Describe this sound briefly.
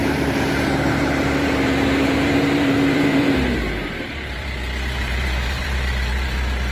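Backhoe loader's diesel engine idling.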